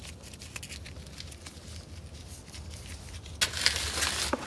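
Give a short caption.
Rustling handling noise from gloved hands and the hand-held camera.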